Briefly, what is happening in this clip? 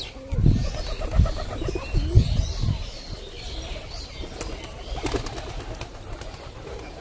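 Domestic pigeons cooing as the flock feeds.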